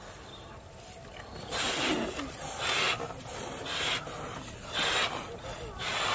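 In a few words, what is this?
balloon inflation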